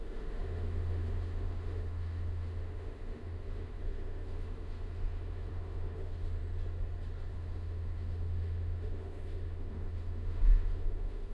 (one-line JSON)
{"title": "essen, VHS, elevator", "date": "2011-06-08 23:15:00", "description": "Driving with the elevator inside the VHS.\nEine Fhart mit dem Aufzug innerhalb der VHS.\nProjekt - Stadtklang//: Hörorte - topographic field recordings and social ambiences", "latitude": "51.45", "longitude": "7.01", "altitude": "84", "timezone": "Europe/Berlin"}